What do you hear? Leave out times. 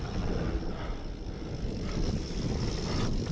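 Mountain bike descending fast on a dirt trail: wind rumbling on the GoPro's microphone, with tyre noise and short rattles and knocks from the bike over bumps.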